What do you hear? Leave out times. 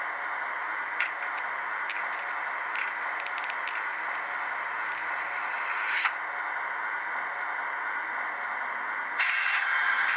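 Model electric locomotive's sound decoder playing a steady hissing running sound through its small speaker while the locomotive stands.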